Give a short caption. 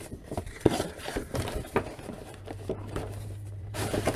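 Cardboard box and clear plastic blister tray of an action-figure package rustling and scraping as the tray is slid out of the box, in a series of short crinkling scrapes with a few sharp clicks.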